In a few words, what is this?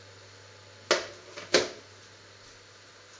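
knock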